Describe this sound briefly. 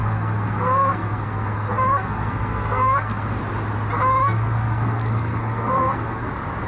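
Canada goose honking over and over.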